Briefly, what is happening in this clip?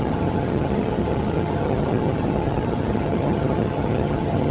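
Steady low hum with a faint hiss and no other events: room tone.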